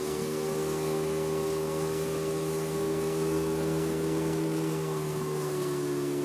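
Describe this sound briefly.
Motorboat engine running under way, a loud steady drone whose pitch shifts a few times.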